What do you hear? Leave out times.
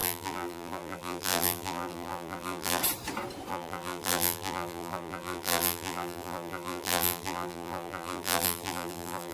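Automatic wire cutting, stripping and crimping machine running in continuous cycle.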